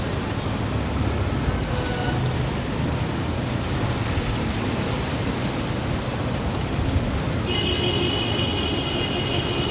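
Steady hiss of wind outdoors, with a steady high whistling tone of several pitches coming in about two-thirds of the way through, and low wind rumbles on the microphone near the end.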